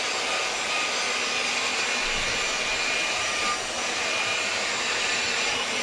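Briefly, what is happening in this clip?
Electric polisher running steadily with a constant high motor whine, its foam pad buffing the clear coat on a guitar headstock.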